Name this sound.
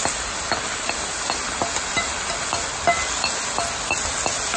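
cooking utensils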